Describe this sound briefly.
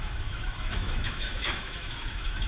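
Primeval Whirl's steel wild mouse coaster car rolling along its track: a steady rattle and rumble of wheels on steel rails.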